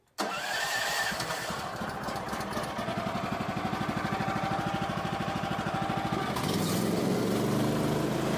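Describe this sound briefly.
Sawmill engine starting up.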